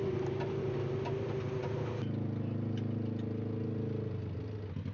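Off-road buggy engine running steadily. Its note changes about two seconds in and drops back toward idle near the end.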